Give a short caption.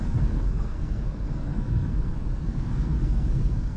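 Low, steady road and engine rumble heard inside a car's cabin while driving on wet streets.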